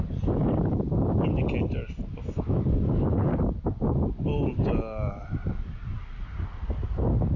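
Wind buffeting the microphone, with crackling and rustling as dry soil and straw stubble are crumbled and sifted by hand. A short wavering pitched sound comes about four and a half seconds in.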